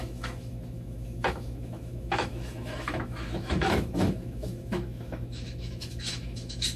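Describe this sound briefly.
A dialysis machine's blood pump module being slid into its slot in the machine's front panel and pushed into place: a series of plastic clicks and knocks.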